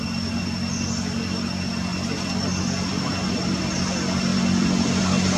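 Ambient outdoor hum: a steady low motor drone that grows louder toward the end, under a thin, steady high-pitched insect drone.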